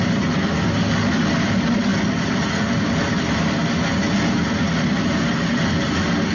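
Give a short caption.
Skid-steer loader driving a trench-cutting attachment through asphalt: a loud, steady engine and grinding noise as the cutter chews a slot in the road surface.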